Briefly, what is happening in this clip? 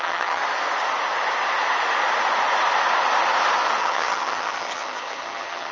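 Steady street-noise hiss with no clear single event.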